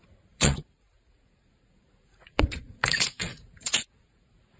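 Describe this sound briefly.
Hands pressing and kneading glossy blue slime.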